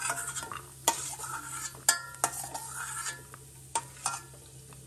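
Steel ladle scraping and clinking against a stainless steel kadai while cashews are scooped out of hot coconut oil, with a faint sizzle underneath. About half a dozen sharp metallic clinks, each with a brief ring.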